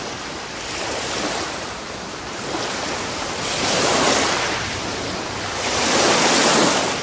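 Ocean waves washing in, the surf swelling and falling back three times.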